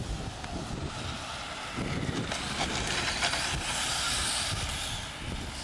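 1/5-scale electric RC motorbikes whirring past as they race, a hissy whir that swells from about two to five seconds in as the bikes come close, over a low rumble.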